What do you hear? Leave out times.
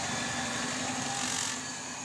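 Homemade three-phase axial-flux permanent magnet generator spinning, a steady machine hum with a constant whine.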